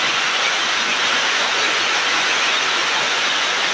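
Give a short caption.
Waterfall: a steady, even rush of falling water, hissy and bright, with no change in level.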